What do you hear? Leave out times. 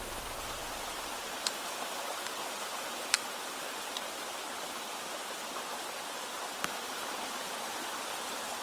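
A small mountain stream and waterfall rushing steadily.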